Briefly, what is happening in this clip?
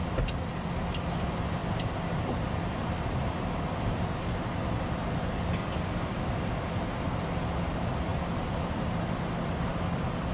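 Boeing 737-800 flight-deck noise in flight: a steady rush of air and engine noise with a constant low hum.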